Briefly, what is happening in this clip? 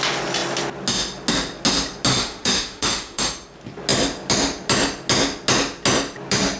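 Drywall being pulled and broken away at a wall edge, with irregular crackling and scraping.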